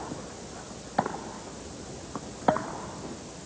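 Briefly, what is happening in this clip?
Tennis rally on a grass court.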